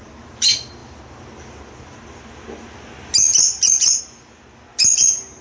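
Lovebirds giving short, sharp, high-pitched chirping squawks: one call, then a quick run of four, then two more near the end.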